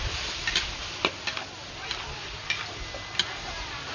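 Food sizzling in hot oil in a large aluminium wok, stirred with two metal spatulas that scrape and clink against the pan several times.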